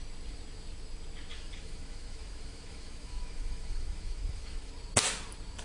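A single sharp pellet-rifle (air rifle) shot about five seconds in, with a short ringing tail, followed by a faint click a little over half a second later.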